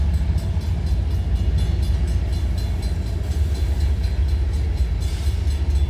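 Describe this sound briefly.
Empty covered hopper cars of a freight train rolling past, a steady loud rumble of wheels on rail with rapid, regular clicking.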